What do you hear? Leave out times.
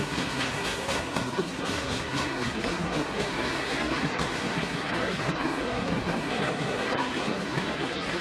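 Railroad cars rolling steadily past, the wheels clicking over the rail joints.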